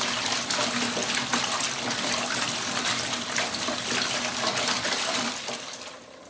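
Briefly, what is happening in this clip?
Kuppet twin-tub portable washing machine's wash tub agitating a load of towels: water churning and swishing over a steady motor hum.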